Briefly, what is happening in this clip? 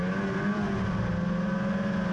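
2000 Ski-Doo Summit 800's two-stroke twin engine running under way.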